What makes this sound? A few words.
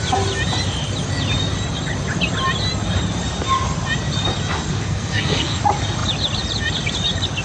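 chicken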